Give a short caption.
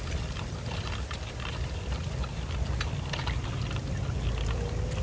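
Small children's bike with plastic training wheels rolling along a concrete sidewalk, giving irregular clicks and rattles over a low rumble.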